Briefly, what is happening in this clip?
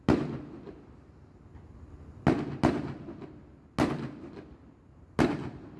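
Aerial firework shells bursting in a steady barrage.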